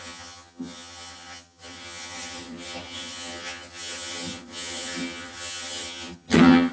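Clothes iron pushed back and forth over paper laid on a canvas: a soft swish with each stroke. About six and a half seconds in there is one short, loud scrape as the iron catches on a crease.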